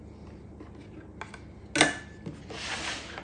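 A sharp clack with a brief metallic ring, as the metal icing spatula is put down, then a scraping rush of about half a second as the plastic cake plate is turned on the countertop.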